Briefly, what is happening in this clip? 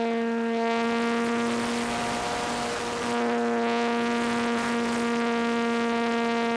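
Electric motor and propeller of a ParkZone T-28 Trojan RC plane, heard from its onboard camera in flight: a steady whine with a rush of air.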